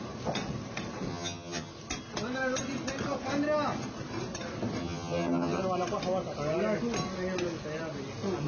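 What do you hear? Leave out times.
A long metal ladle stirring and scraping chicken karahi in a steel karahi wok, with irregular clicks and knocks against the pan over the steady sizzle of the sauce frying over high flame. The dish is at its finishing stage, just called ready.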